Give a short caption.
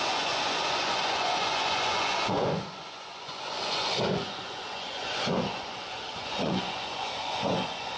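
Steam hissing steadily from GWR Manor class locomotive 7822 Foxcote Manor.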